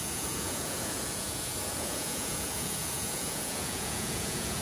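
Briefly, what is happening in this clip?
Pressure-washer jet spraying into a bucket of soapy water, building up suds.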